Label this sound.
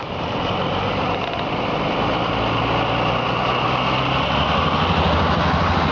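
car engine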